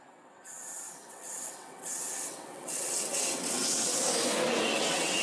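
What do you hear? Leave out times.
East Coast express passenger train passing at speed.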